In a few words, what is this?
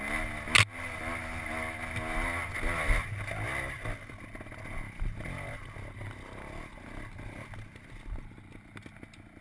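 motorcycle engine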